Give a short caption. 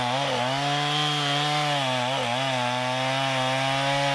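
Two-stroke gas chainsaw cutting into a yellow pine trunk at full throttle.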